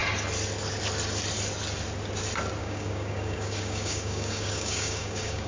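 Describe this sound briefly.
Wooden spoon stirring a simmering cream sauce in a stainless steel pan, scraping and now and then knocking against the pan.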